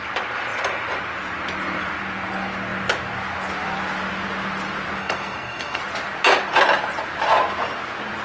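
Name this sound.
MIG welder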